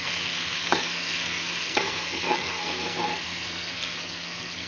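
Chopped onion and cumin sizzling in hot oil in an aluminium kadhai, stirred with a spatula that knocks and scrapes against the pan a few times.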